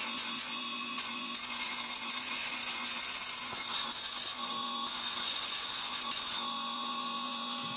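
Electric chainsaw-chain sharpener's grinding wheel spinning with a steady motor hum, while a hand-held dressing stone is pressed against it to clean its glaze and shape its edge into a U. This gives a harsh, hissing grind: a few short touches at first, then two longer passes, stopping about two-thirds of the way through and leaving the motor running alone.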